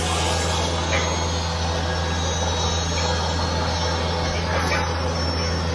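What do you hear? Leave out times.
Steady low engine drone of ramp machinery, holding a constant hum throughout with no change in pitch.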